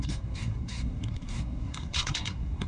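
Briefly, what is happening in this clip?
Aerosol spray-paint can hissing in short repeated bursts as black paint goes onto a steel ATV wheel rim.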